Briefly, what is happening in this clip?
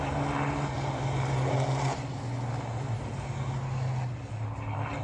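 A pack of race trucks' turbocharged diesel engines running hard past the track. Their drone swells and fades and shifts in pitch as the trucks come by, with two lulls before the next trucks arrive.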